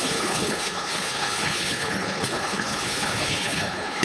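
GWR 57xx-class pannier tank steam locomotive moving slowly past with a Pullman coach: the steady running noise of the passing train, with a couple of sharp clicks in the second half.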